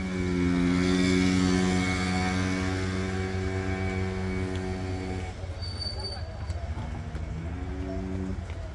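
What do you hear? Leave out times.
KTM 250 cc single-cylinder racing motorcycles running at low revs as they ride slowly past.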